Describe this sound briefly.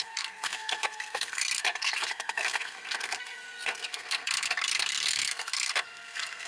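Screws being driven into wooden struts under a workbench with a cordless drill-driver and a long square-drive bit: scattered clicks and knocks of tool and wood handling.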